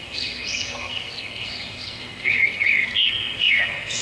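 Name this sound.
frying oil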